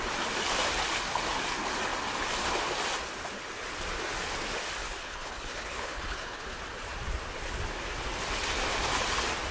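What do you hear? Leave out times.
Sea water rushing and washing along the hull of an aluminium sailing catamaran under way, with wind on the microphone.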